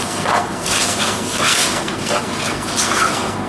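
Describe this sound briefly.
A spoon scraping and clicking against a pot while crushed digestive biscuits are stirred and folded into melted margarine over the heat.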